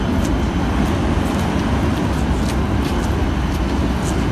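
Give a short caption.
Steady city-street traffic noise, a low rumble of cars and a passing tram.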